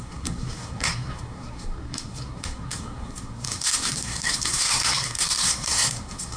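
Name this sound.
card pack wrapper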